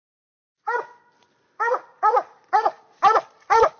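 Coon dog tree-barking: one bark, a pause, then five barks about two a second. This is the dog's bark at a tree where it has treed a raccoon.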